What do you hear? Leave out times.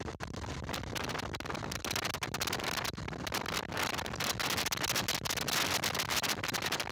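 Loud steady rush of wind and road noise from a moving car, with wind buffeting the microphone in rapid gusts.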